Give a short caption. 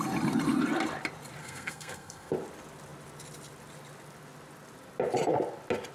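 Water churning in a bucket as a freshly cast investment flask is quenched and stirred, the plaster investment breaking apart.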